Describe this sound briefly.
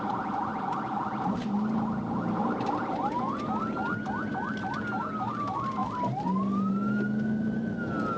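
Police sirens sounding through a pursuit, overlapping.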